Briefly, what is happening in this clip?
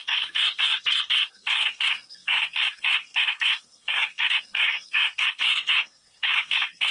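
Chao chảo bulbul giving harsh distress calls.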